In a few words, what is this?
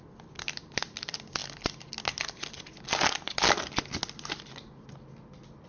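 plastic wrapper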